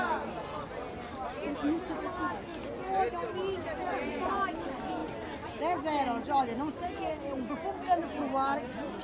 Feira Carcavelos, Portugal - busy morning in flea market
It´s a busy Thursday morning selling clothes and goodies.
Wandering around the area.
Recorded with Zoom H6.